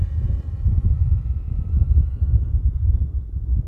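Low wind noise on the microphone, with the faint thin whine of a DJI Mini 3 Pro's propellers from the drone flying some way off, fading toward the end; the small drone is barely audible, a sign of how quiet it runs.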